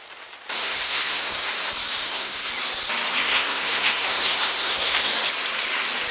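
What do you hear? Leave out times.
Water spraying and splattering like heavy rain.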